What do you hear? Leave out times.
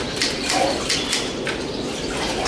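Birds chirping repeatedly over the splashing and sloshing of water as clothes are washed by hand in a metal basin.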